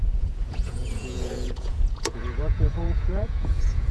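Steady low rumble of wind and moving water on the microphone, with a faint voice talking quietly and one sharp click a little after two seconds in.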